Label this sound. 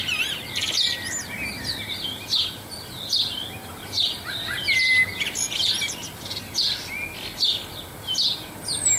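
songbird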